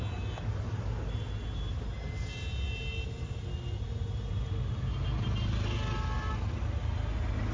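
Steady low rumble of road traffic, with several short vehicle horn toots in between.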